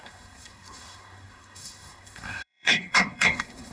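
Hammer blows on a cast-iron Vauxhall Vivaro front brake disc at the hub, each strike ringing, several in quick succession in the last second or so. The disc is being knocked loose from the hub it has rusted onto. Before that there is only light handling noise.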